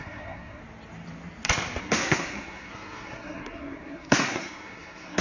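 Aerial firework shells bursting: four loud bangs, two close together about one and a half seconds in, a third about four seconds in and a fourth a second later, each with a short trailing echo.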